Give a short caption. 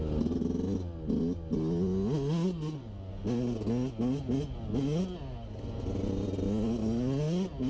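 Yamaha YZ125 two-stroke single-cylinder dirt bike engine heard from on board while it is ridden, repeatedly revving up and dropping back as the rider works the throttle and shifts.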